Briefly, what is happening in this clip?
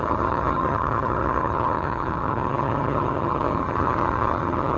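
13-horsepower high-pressure drain jetter running steadily, its engine and pump driving the jetting hose in the drain line.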